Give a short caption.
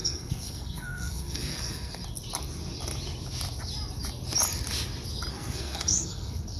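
Outdoor ambience.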